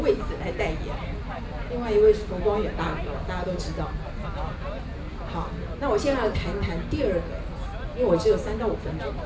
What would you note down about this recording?
Speech, writers are protesting government, Binaural recordings, Sony PCM D50+ Soundman OKM II